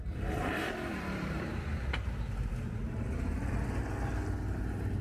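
Classic cars' engines rumbling as they cruise past in a slow procession. One car passes close about a second in, its engine note dropping in pitch as it goes by.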